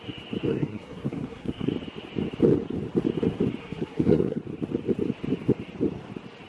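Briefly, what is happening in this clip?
Wind buffeting the microphone.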